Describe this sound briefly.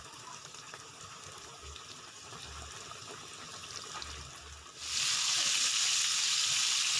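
Flour-coated pork chops deep-frying in hot oil in a wok: a steady sizzle and bubbling.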